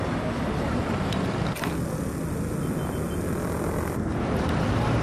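Steady low rumble of outdoor city background noise, with a sharp click about one and a half seconds in.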